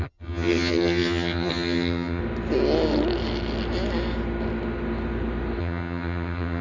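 A baby's faint cooing over a steady background hum, with a short rustling noise about half a second in.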